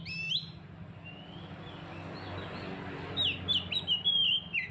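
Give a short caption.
Oriental magpie-robin (kacer) singing: three loud bursts of rapid whistled and scratchy phrases that swoop sharply up and down in pitch, with short pauses between them.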